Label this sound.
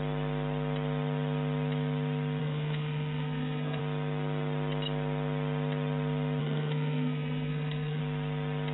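mains hum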